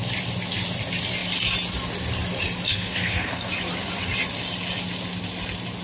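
Water spraying from a garden hose and splattering onto garden plants and leaves, a steady rush with a few brief louder splashes.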